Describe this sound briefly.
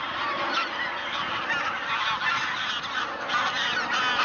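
A large flock of greater white-fronted geese calling in flight: a dense, continuous chorus of many overlapping honking calls.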